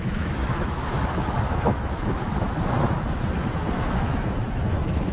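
Steady wind and road noise from riding a Begode MSX electric unicycle, with the wind rushing over the microphone.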